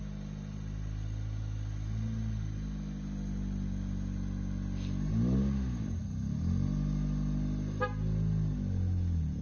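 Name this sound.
car engine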